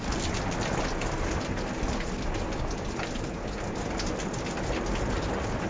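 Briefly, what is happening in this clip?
Steady rain falling, a dense hiss full of separate drop hits.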